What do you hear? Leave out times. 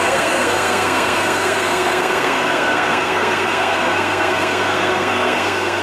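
MEBA 435G double-column horizontal bandsaw running under power, a steady machine whir with several steady whining tones.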